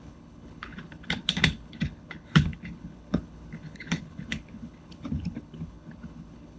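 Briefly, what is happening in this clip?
Hands working a plastic phone holder clamp and tripod head: scattered light clicks and taps.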